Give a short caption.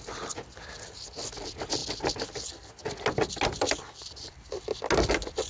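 An engine's air-intake hose and its plastic fittings being worked loose by hand with a pick: a string of irregular clicks, scrapes and rattles.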